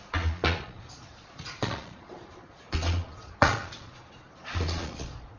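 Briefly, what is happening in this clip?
Dry wooden sticks knocking and clattering as firewood is pushed down into an in-ground tandoor oven pit: about ten sharp knocks, a few of them with a dull low thud.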